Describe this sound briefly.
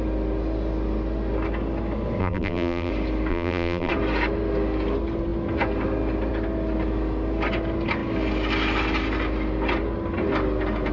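Kubota KX080-3 excavator's diesel engine running steadily, heard from inside the cab, its pitch shifting slightly as the hydraulics work. Scattered knocks and clanks come as the bucket digs and dumps dirt.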